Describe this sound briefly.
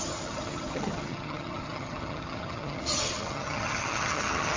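Bus engine idling steadily.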